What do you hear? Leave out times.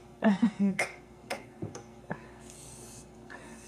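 A young child's mouth sounds: irregular short, sharp clicks and pops as she tries to sound out letters.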